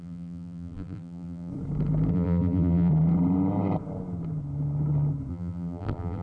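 Ford Focus ST225's turbocharged five-cylinder engine, heard at the exhaust tailpipe, rising in revs under acceleration for about two seconds. The throttle is then lifted with a crackle, and a single sharp exhaust pop follows a couple of seconds later as the revs fall away.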